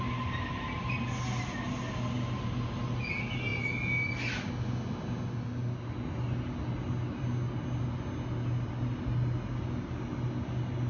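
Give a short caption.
Sydney Trains Waratah double-deck electric train pulling in and stopping.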